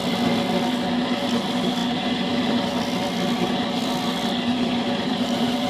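Motorized coconut grater shredding a coconut half pressed against its spinning blade. A steady motor hum runs under a continuous rasping of the meat being grated.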